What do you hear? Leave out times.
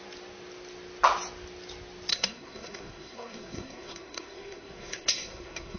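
Metal spoon and fork clinking and scraping against a plate of noodles and rice: several sharp clinks.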